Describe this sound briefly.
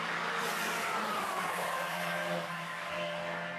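A string of cars driven hard through a track corner one after another, among them a Porsche 911 and Renault Clios. Their engine notes overlap and repeatedly fall and rise in pitch, with the sound swelling and easing between passes.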